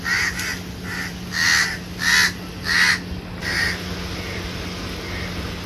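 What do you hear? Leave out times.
Crows cawing repeatedly, in clusters of short, harsh calls, over a steady low hum.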